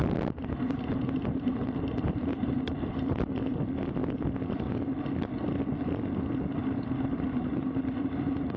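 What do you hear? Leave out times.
Wind and road rush on a bicycle-mounted camera's microphone at riding speed.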